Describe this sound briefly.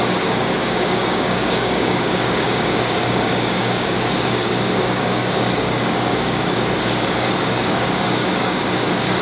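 TIG welding arc running a root pass on carbon steel pipe at about 190 amps.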